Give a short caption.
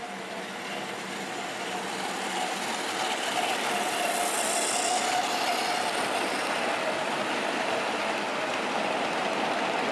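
OO gauge model goods train of old tinplate-era wagons rolling past on the track: a steady clatter and rumble of wheels on rails that builds, holds as the train passes close and fades.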